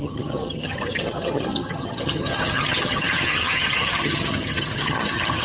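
Milk being poured from a steel pot into a wide steel pan, a continuous splashing pour that grows louder toward the middle as the pan fills.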